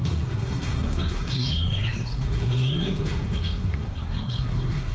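Hotpoint Ariston Aqualtis washer-dryer running its test programme's drying stage with a low, steady hum. Short high chirps sound over it now and then, the loudest about a second in.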